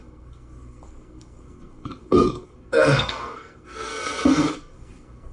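A man burping and blowing out hard breaths: a sudden loud burp about two seconds in, then two longer breathy bursts.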